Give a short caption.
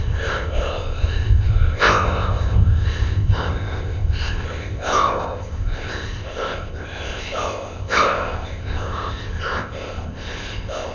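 A kettlebell lifter breathing hard mid-set.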